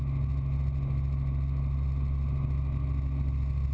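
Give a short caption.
Helicopter in flight: the steady low drone of its rotor and engine, even in level throughout.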